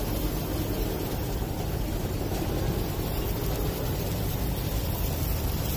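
Steady low rumble with a hiss over it, even throughout with no distinct knocks or clatter.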